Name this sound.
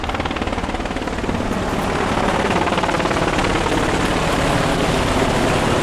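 drone noise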